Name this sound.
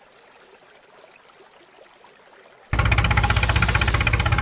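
sound effects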